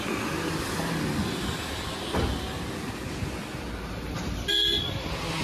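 A single short car horn toot about four and a half seconds in, the loudest sound here, over steady background noise.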